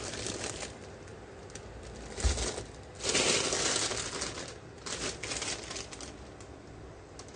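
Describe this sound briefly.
Plastic shopping bags rustling and crinkling as hands rummage through them and pull items out, in irregular bursts with a few louder crinkles.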